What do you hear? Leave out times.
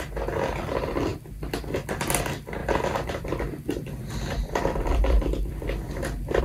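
Fingertips and nails scratching and rubbing over the nubbed rubber outsole of a new adidas golf shoe, a steady run of short, irregular scratchy strokes.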